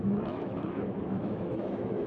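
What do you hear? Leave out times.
NASCAR Sprint Cup stock car's V8 engine revving hard during a burnout, spinning donuts with the rear tyres smoking; the engine note rises and falls continuously as the driver works the throttle.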